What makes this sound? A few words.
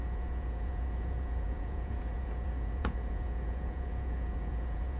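background hum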